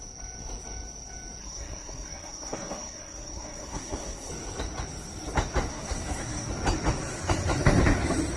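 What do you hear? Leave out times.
Kintetsu Ikoma Line electric train crossing a railway bridge.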